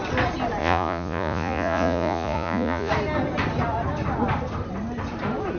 Nakamise-dori, Kawasaki Daishi
One of the ‘100 Soundscapes of Japan’ is the small street that leads to Kawasaki Daishi, a famous temple that travellers along the Tōkaidō would often take the time to visit. I happened to visit during a quieter day it seems, but the sweets being hand-made on either side of me still provided a unique listening experience as I approached the large temple. ‘Rat-tat-ratatat-rat-tat-ratatat...’